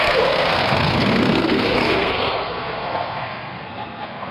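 A-10 Thunderbolt II jet making a low pass overhead, its twin turbofan engines a loud rushing roar. The roar comes up sharply just after the start, holds for about two seconds, then fades away.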